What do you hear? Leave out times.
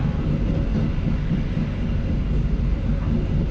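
Passenger train running along the track, heard from the rear of the train.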